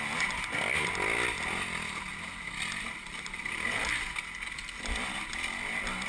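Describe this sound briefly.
Dirt bike engine running and revving up and down as it rides a wooded singletrack trail.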